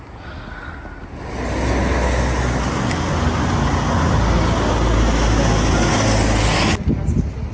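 Road traffic on a wet street: a vehicle's tyre hiss and low rumble swell steadily louder over several seconds, then cut off abruptly near the end.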